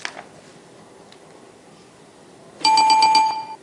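A bell rings rapidly for about a second, starting near the end: the signal that the word was spelled correctly.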